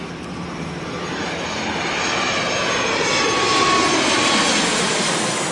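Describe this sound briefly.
Jet airliner flying low overhead.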